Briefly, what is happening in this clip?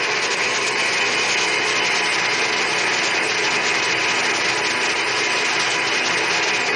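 Centre lathe running steadily, its chuck spinning a workpiece held on the tailstock centre while the tool is fed in by hand to turn a curved groove.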